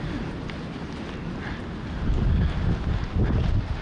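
Wind buffeting the microphone in low, rumbling gusts, stronger in the second half.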